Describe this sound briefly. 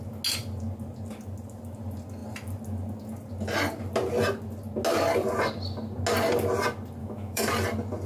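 A metal spoon repeatedly scraping and knocking against a non-stick wok as cooked chicken and pineapple pieces are scooped out into a bowl.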